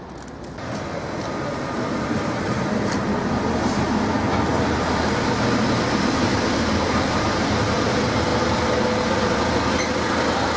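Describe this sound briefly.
Diesel multiple unit pulling into the station.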